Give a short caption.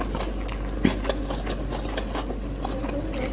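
Close-up eating sounds: biting and chewing on a meal of breaded fried chicken cutlet, rice and crisp green salad.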